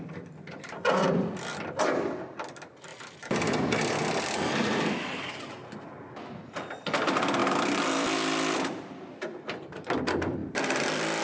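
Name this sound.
cordless drill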